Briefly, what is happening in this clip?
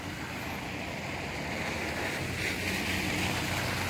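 Cars driving past on a snow- and slush-covered street, their tyres hissing as they pass.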